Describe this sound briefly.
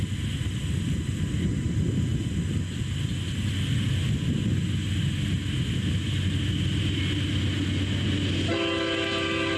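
CSX diesel locomotive's multi-chime air horn.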